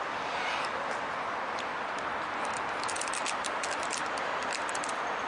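Steady outdoor background noise, with a quick run of sharp clicks about three to five seconds in.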